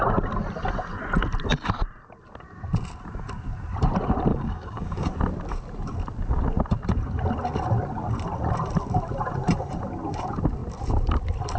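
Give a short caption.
Underwater.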